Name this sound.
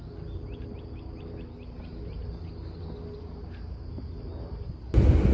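wind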